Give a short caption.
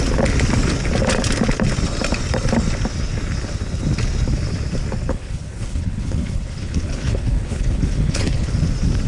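Cross-country mountain bike descending a rough dirt and gravel trail at speed: constant wind rush on the action camera's microphone, with the tyres crunching over stones and the bike clattering over bumps throughout.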